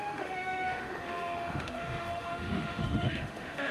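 Indistinct shouts and calls from ultimate frisbee players and sideline onlookers on a grass field, several voices overlapping, with a brief low rumble about three seconds in.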